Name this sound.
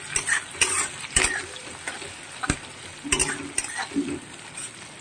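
frying onions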